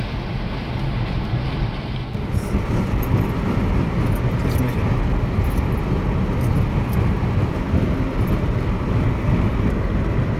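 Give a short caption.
Steady road and engine rumble heard inside a moving car's cabin.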